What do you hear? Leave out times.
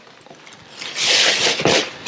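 Crinkly rustling as a loaf of bread is handled at the counter: a short burst.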